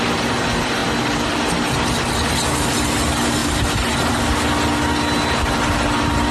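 Cookware beading machine running steadily with a stainless steel pot body clamped in it: a constant motor hum over even machine noise, with a few faint knocks.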